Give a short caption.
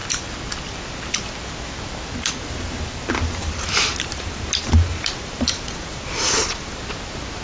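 Eating sounds from a meal in plastic takeout containers: wooden chopsticks clicking and tapping against the containers in scattered sharp clicks, with a few short louder breathy noises as mouthfuls are taken.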